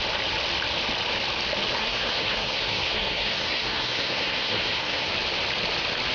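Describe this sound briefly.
Steady rush of water splashing into a garden pond from its water feature, unchanging throughout.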